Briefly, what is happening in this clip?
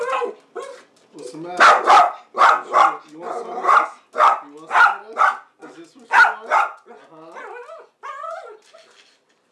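Small dog begging for food, barking sharply in bursts between whining, howl-like calls that bend up and down in pitch.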